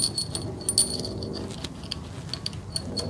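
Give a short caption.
Steel timing chain of an Ecotec engine clinking and jingling as it is handled and fed onto the cam and crank sprockets.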